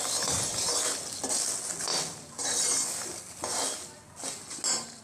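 A steel spoon scraping and clinking against a wok as it stirs puffed lotus seeds (makhana) roasting in ghee. Two sharper knocks stand out, one about two seconds in and one near the end.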